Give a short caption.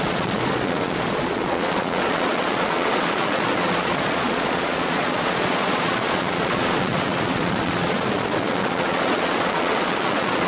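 Steady, even hiss-like rushing noise with slow, gentle swells in level.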